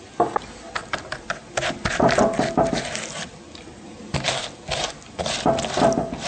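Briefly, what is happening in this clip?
A silicone pastry brush dabbing and stroking sticky glaze over the pecan halves of a tart: many short, wet taps and scrapes in quick runs.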